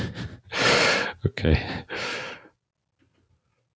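A man breathing and sighing audibly into a close microphone, several breathy exhales around a spoken "okay", with one small click just before the word.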